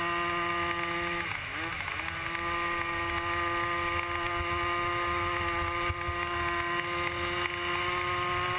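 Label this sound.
ATV engine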